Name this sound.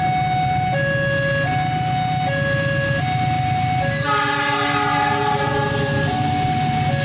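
crossing alarm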